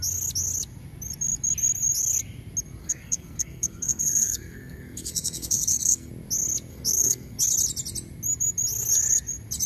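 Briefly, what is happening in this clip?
Female blue-crowned hanging parrot (serindit) calling.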